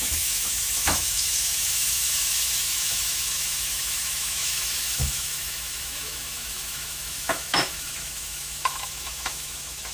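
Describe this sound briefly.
Coca-Cola poured into a hot frying pan of browned flour and drippings, sizzling as it starts a Coca-Cola gravy.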